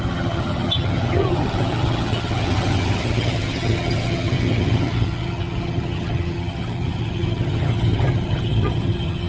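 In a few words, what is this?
truck engine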